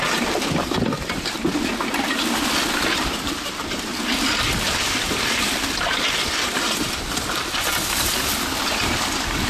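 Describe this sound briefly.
Outrider Coyote electric 4WD ATV driving over leaf-covered ground: tyres crackling and crunching over dry leaves and twigs, over a steady low hum from the drivetrain.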